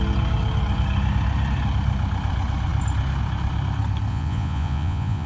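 Kubota rice combine harvester's diesel engine running steadily as the machine drives off, growing slightly fainter.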